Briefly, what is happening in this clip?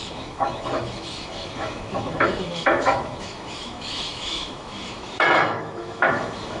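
Irregular knocks and clanks of tools on metal parts, some with a short ring.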